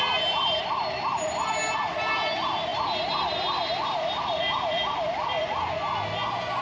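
Ambulance siren sounding a fast yelp, its pitch rising and falling about three times a second, over the noise of busy road traffic.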